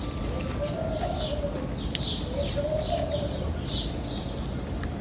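A dove cooing: a soft, low call about a second long, repeated about every two seconds, with small birds chirping in short high notes in between.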